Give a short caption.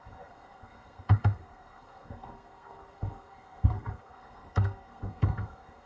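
Computer mouse clicks and keyboard keystrokes picked up by a desk microphone.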